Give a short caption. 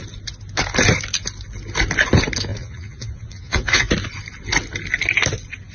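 Bars of soap being cut and carved with a metal blade, making irregular crisp cracks and crackles as slices and chips break away.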